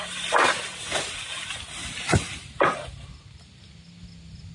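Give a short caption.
A long-handled pole sickle working in the crown of an oil palm: about six sharp knocks and cracks as the blade strikes and hacks at the fronds.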